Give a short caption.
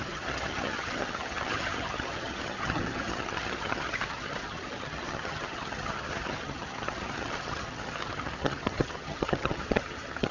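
Heavy rain falling steadily.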